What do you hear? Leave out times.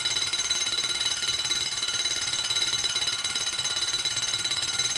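Emdeko model 115-A wind-up heat-detector fire alarm bell, a 6½-inch gong, ringing steadily without a break, a loud bright metallic ring.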